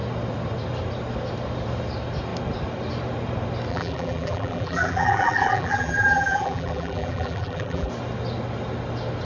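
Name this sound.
bird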